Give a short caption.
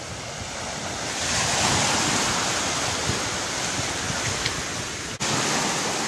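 Small waves breaking and washing up a sandy beach.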